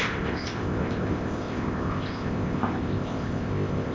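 Steady background noise with a few faint, short bird chirps and a couple of light clicks.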